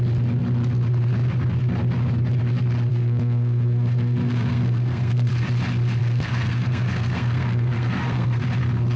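Sustained high-voltage electrical arc at a burning substation: a loud, steady electrical buzz with a dense crackling hiss over it, the hiss growing stronger about halfway through. It is the sound of an arc fault still carrying current.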